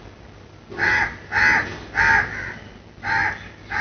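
A bird calling faintly: three short calls a little over half a second apart, then two more after a pause, the last near the end.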